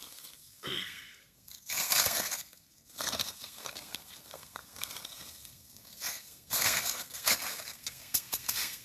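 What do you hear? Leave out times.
Plastic bag crinkling and rustling in short irregular bursts as hands open it and work the powdery bran bait inside.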